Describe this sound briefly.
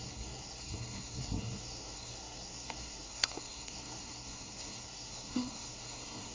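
A steady high-pitched chirring chorus outdoors, with a few sharp clicks.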